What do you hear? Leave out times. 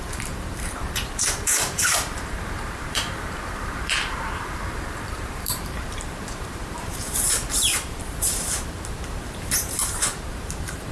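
Close-miked eating sounds from a seafood boil eaten by hand.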